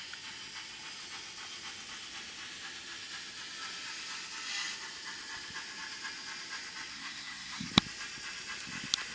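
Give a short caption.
N-scale model steam locomotive and passenger cars running along the track, a steady hiss that grows louder as the train comes closer, with a few sharp clicks.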